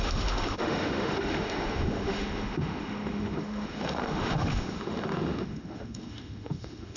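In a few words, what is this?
kayak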